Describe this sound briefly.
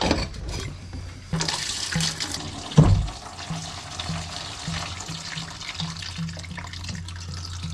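Engine coolant streaming out of a disconnected coolant line of a Porsche 997 Turbo and splashing into a plastic parts bin.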